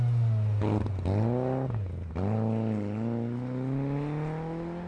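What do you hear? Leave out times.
Rally car engines at full effort on a special stage, revving up through the gears and dropping back on shifts and braking as the cars pass.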